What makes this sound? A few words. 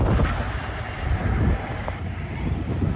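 semi truck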